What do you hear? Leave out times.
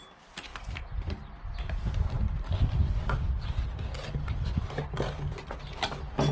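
Unpacking noises: cardboard box and packing being shifted and rustled by hand with scattered small clicks.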